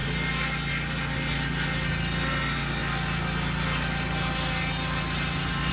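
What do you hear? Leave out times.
Lucas Mill portable swing-blade sawmill's engine running and its circular blade sawing through a log.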